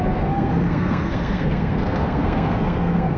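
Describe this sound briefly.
Electric go-kart driving fast on an indoor track, heard from on board: a steady motor hum with tyres squealing and skidding through the corners.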